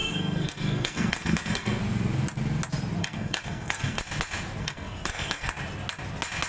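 Steel hammer blows, a few a second, striking an old steering-head cone set upside down as a drift to drive a new bearing cone into a Hero Splendor Plus motorcycle's frame head tube: sharp metal-on-metal knocks.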